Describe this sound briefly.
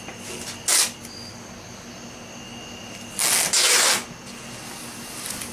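Painter's masking tape being pulled off its roll in short rips, four in all.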